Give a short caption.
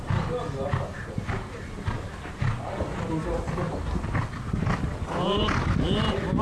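A horse cantering on sand arena footing in a show-jumping round: a steady run of hoofbeats.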